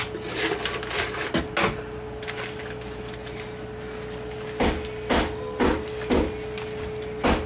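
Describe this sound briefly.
Hammer blows from floor work: a few scattered knocks.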